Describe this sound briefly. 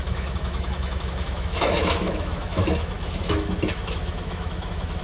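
Heavy diesel engine of a bulldozer running steadily, with four short bursts of clanking and rattling over it.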